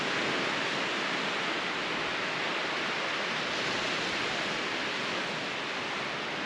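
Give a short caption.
Steady rushing noise of lake waves breaking on the shore, even in level with no distinct strokes.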